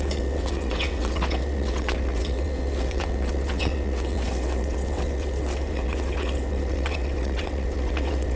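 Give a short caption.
A person chewing and biting close to the microphone, eating fried fish and rice by hand.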